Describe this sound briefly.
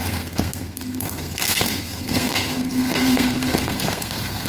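A parcel's black plastic mailer wrap and clear tape crinkling and crackling as hands pull it open, with many irregular sharp crackles.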